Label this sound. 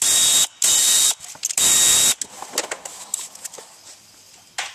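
power tool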